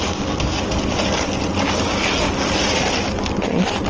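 Thin plastic sheet crinkling and rustling as hands fold a pressed disc of masa inside it and lift it off a metal tortilla press, a dense run of small crackles.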